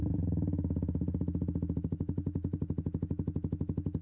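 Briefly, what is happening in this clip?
KTM 125 Duke's single-cylinder four-stroke engine.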